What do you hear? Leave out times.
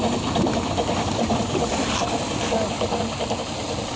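Steam hissing steadily from a narrow-gauge steam locomotive, heard from its footplate.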